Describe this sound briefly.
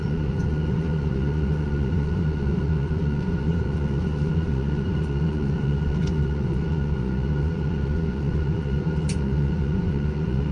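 Boeing 737-800's CFM56 jet engines running at low thrust as the plane taxis, heard inside the cabin: a steady rumble with a steady whine over it.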